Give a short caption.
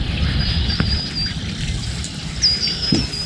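A small bird chirping in several short runs of quick, high notes.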